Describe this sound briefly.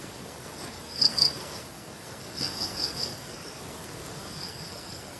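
Insect chirping.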